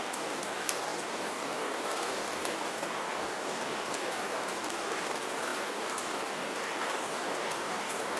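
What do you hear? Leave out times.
Steady rain splashing onto wet ground and shallow puddles, with now and then a single close drop ticking sharply.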